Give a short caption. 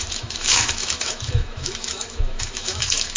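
Foil wrapper of a 2014 Topps Chrome Mini trading card pack crinkling as it is pulled open by hand.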